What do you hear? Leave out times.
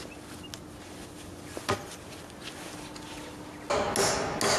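Hammering on a log post-and-beam frame: one lone blow.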